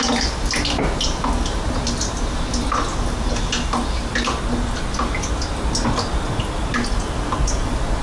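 Salt-water brine dripping and trickling out of a tilted glass bowl into a stainless steel sink as salmon eggs are strained by hand: scattered irregular drips and small ticks.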